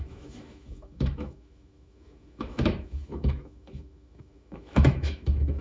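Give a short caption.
Handling noise from hand-building clay slabs on a worktable.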